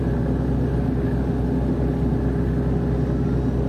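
A ferry boat's engine running steadily underway, a constant low drone with an even rushing noise over it.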